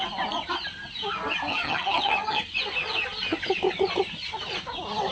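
A flock of young chickens clucking and peeping as they feed, many short calls overlapping continuously, with a run of lower clucks about three and a half seconds in.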